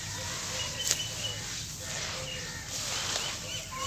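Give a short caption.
Hands scooping and crumbling gritty sand-cement mixture, a repeated crunching and rustling of grains and clumps. Faint bird chirps sound now and then behind it.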